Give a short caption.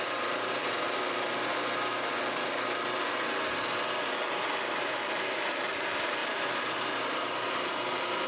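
A few light clicks as the drill chuck is handled.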